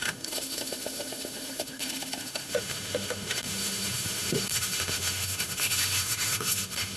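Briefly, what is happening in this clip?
Handheld angle grinder running with a steady high whine, stripping rust from a steel refrigerator door.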